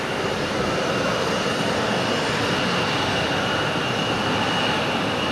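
Airliner engines running steadily: a continuous rushing noise with a steady high whine.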